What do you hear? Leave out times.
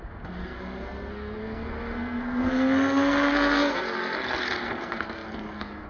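Race car accelerating past at close range, its engine note rising steadily in pitch.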